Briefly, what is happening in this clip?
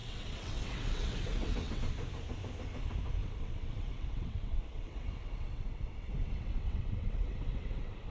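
Long freight container train passing at speed: a steady rumble with the wheels clattering over the rail joints.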